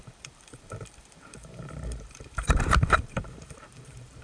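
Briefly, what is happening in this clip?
Underwater handling noise heard through a camera housing on a spearfishing dive.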